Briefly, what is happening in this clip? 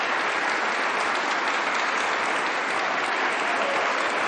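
Audience applauding steadily: dense, even clapping that holds at the same level throughout.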